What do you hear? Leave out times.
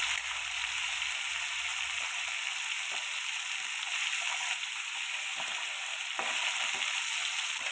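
Small boriola fish shallow-frying in hot oil in a kadai: a steady sizzle with scattered little spits and crackles, and a spatula turning the fish now and then.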